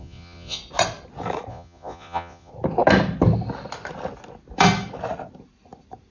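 Handling clatter as a denture on its metal holder is lifted out of a light-curing box and set down on the bench: four sharper knocks among softer rustles and taps.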